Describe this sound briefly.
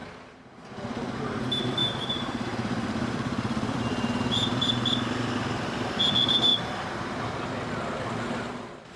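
Night street traffic: cars and motorcycles passing, one engine rising and falling in pitch as it goes by, with groups of short high-pitched tweets several times. The sound cuts between several separate takes.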